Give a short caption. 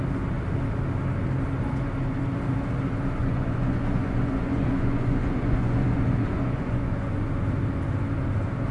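A ferry's engines run in a steady low drone with a constant hum through it.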